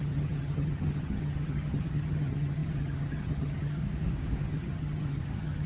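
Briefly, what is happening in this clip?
Steady low rumble of an EMU900 electric multiple unit's wheels and running gear, heard inside the passenger cabin as the train slows into a station.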